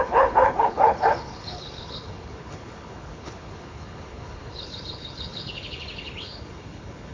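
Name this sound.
dog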